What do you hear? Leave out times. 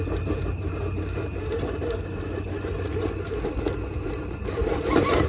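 Electric motor and geared drivetrain of a 1:10 scale RC crawler whining and squealing as it strains to climb a steep stone step.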